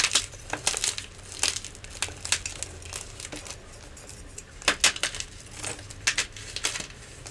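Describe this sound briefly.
Blocks of Nexo gym chalk crunching and cracking as they are squeezed and broken apart by hand, a run of sharp, irregular snaps and crumbling crackles.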